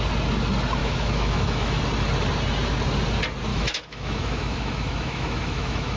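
Semi-truck tractor's diesel engine idling steadily, with a few short sharp clicks about three and a half seconds in and another near the end as the trailer's air and electrical lines are unhooked.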